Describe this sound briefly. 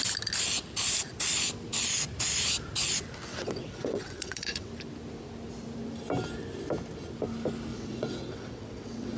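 Aerosol spray-paint can hissing in short bursts as translucent blue paint is sprayed onto a metal wheel rim.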